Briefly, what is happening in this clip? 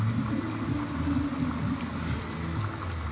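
Steady rush of running water.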